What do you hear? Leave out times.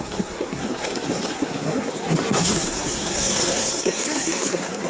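Flowing river water with wind buffeting the microphone, and a spinning reel being cranked to retrieve the line.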